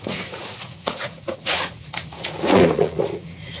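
Denim jeans rustling and swishing in quick, uneven strokes as they are handled and turned inside out, with a soft thump about three-quarters of the way in.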